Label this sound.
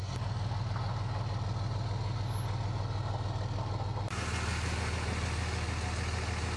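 truck engine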